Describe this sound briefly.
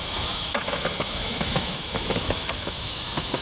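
Skateboard wheels rolling on concrete, broken again and again by sharp clacks of the board popping and landing on the pavement.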